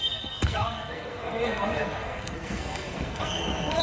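A basketball bounces once on a wooden gym floor about half a second in, ringing in the large hall. Faint voices follow.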